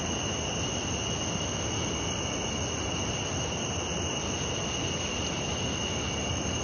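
Night-time insect chorus: a steady, high-pitched trill that runs on without a break.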